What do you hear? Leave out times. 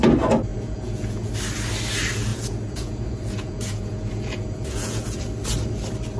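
Kitchen knife cutting on a cutting board: scattered taps.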